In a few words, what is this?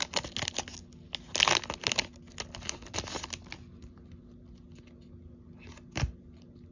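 foil wrapper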